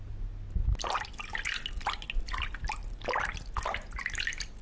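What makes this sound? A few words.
water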